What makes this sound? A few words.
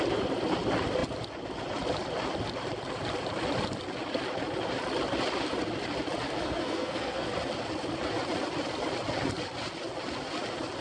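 wind noise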